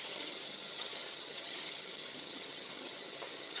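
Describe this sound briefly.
Automatic paint-can filling and capping machine running: a steady mechanical clatter from the can conveyor and drives, with short bursts of air hiss from the pneumatic cylinders.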